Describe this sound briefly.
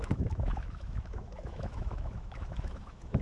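Kayak paddling on a creek.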